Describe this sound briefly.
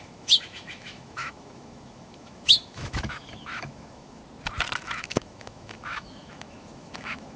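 Small songbirds calling at a seed feeder: sharp single chip notes and several short, rapid chattering series.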